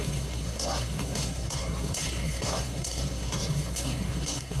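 Sliced onion, green chilli and carrot sizzling in hot oil in a steel kadhai as a metal spoon scrapes and turns them, in short irregular strokes. A steady low hum runs underneath.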